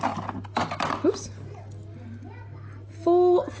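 A small cardboard washi-tape box and its plastic packet being handled: a quick run of crinkles and light taps over about the first second and a half, then quiet.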